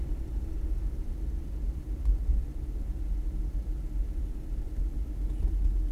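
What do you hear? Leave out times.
Low, steady in-cabin rumble of a Volvo 264GL driving at about 48 km/h, its B27E PRV V6 engine running very quietly under the road noise.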